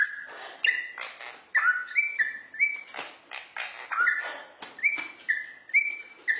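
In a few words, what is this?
songbird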